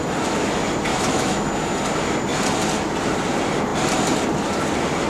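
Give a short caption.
Flatbed direct-to-garment T-shirt printer running: a steady mechanical hiss with a faint high whine, and faint regular clicks from the print-head carriage shuttling back and forth.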